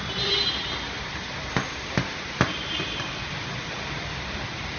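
Steady low rumble of rolling suitcase wheels on a walkway floor, with three sharp clacks close together around two seconds in.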